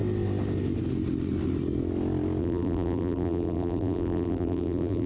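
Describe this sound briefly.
Dirt bike engine running steadily under load on an uphill dirt trail, its pitch rising and falling gently with the throttle.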